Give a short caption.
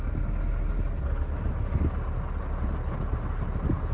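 Case IH 7220 Magnum tractor's six-cylinder diesel engine running, heard from inside the cab.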